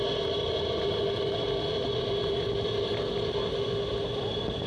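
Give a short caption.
G-scale model freight train running past on the track, led by a model diesel switcher: a steady mechanical engine-like running sound that slowly fades.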